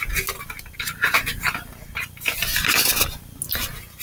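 A small cardboard cosmetics box being opened at one end and the tube slid out: faint scratching and rustling of card with a few sharper clicks, the sharpest about three seconds in.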